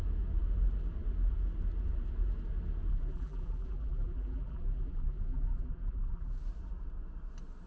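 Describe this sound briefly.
Steady low rumble of a car driving, heard from inside the cabin.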